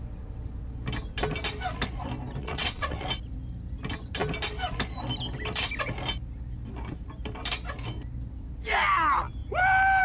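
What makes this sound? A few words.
cow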